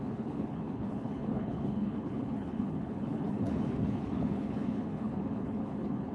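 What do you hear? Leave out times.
Onboard running sound of a JR Central 313 series electric multiple unit: a steady rumble of wheels on rail and car body.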